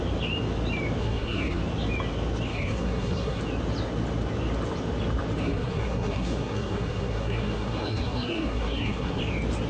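Steady low outdoor background noise with a bird singing two runs of quick chirps, one near the start and one near the end. A few faint clicks come from a French bulldog puppy licking and crunching an ice cube.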